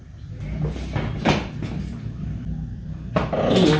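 Light knocks and clicks of a plastic UTV door panel being handled and pressed onto its frame, with a louder, longer sound about three and a half seconds in, over a steady low hum.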